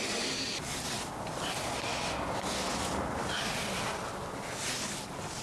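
A man lifting on a cable machine, breathing hard in a run of short, hissing breaths about one a second.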